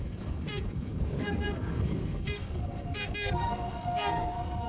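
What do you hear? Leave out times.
Train horns trading a long string of short two-tone toots.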